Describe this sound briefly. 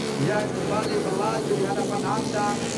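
Racing four-stroke 130 cc underbone motorcycles revving hard through a corner, engine pitch climbing and dropping as they accelerate. A voice is heard over the engines.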